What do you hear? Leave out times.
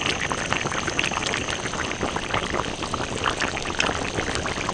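A large iron wok of yak rib stew boiling hard on high heat: thick red broth bubbling and popping densely and without a break.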